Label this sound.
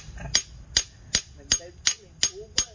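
ratchet wrench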